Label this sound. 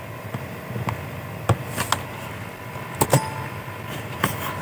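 clicks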